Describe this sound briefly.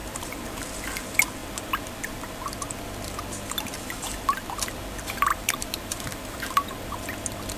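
Water trickling and dripping in a turtle tank, with many small irregular plinks of drops over a steady low hum.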